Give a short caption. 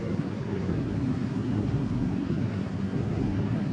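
Heavy downpour of rain: a steady, dense wash of noise, fullest in the low range.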